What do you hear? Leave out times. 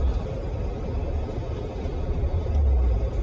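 Steady low rumble inside the cabin of a 2023 Ford Edge L SUV driving slowly over a rough dirt track: tyre and road noise from the uneven ground.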